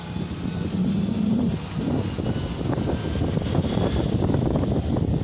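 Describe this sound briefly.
A vehicle's engine running steadily.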